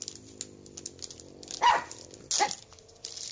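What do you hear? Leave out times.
A foil-lined snack-bar wrapper crinkling and tearing as it is opened.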